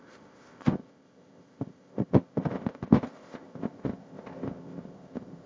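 Irregular knocks and thumps from a phone camera being handled and carried around, a few loud ones clustered together near the middle.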